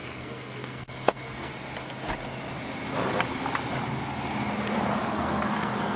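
Steady hum inside a car with a few light clicks as the interior trim is handled, the sharpest about a second in. From about halfway the car door is opened and the sound grows louder and more open as outside noise comes in.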